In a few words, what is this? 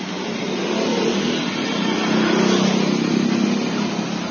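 vehicle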